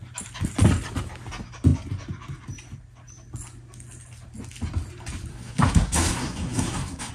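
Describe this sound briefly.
F1b goldendoodle puppies panting and scuffling as they play-wrestle.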